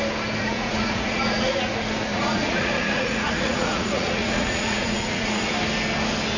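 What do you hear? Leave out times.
Steady outdoor street ambience: traffic noise and the chatter of people nearby, under a constant low hum.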